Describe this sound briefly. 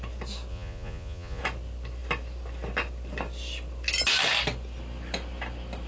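Metal parts of a brass portable camping stove being handled: a few light metallic clicks.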